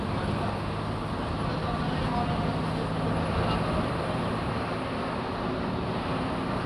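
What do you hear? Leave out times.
Moving bus heard from inside the cabin: engine and road noise running loud and steady.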